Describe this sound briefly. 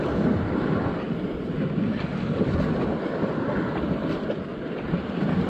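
Wind buffeting the microphone over the wash of sea waves on the rocks below.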